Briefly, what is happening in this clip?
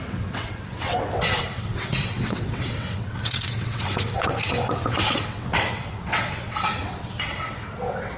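Irregular light clicks and clinks of metal being handled while a propeller shaft is wiped and marked on the ground.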